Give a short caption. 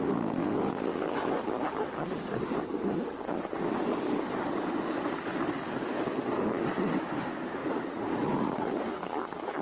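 Wind rushing over the microphone together with the steady hiss and scrape of riding downhill over packed snow, swelling and easing as the filmer turns.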